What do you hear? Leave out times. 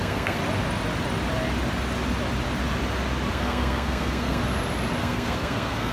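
Steady hum and hiss of a large hall with faint voices in the background.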